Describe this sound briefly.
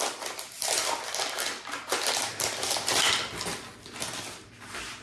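Kit packaging and pieces being handled by hand.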